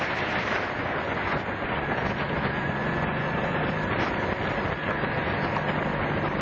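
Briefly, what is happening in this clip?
Wind rushing over the microphone of a motorcycle riding at road speed, with the steady drone of its engine underneath.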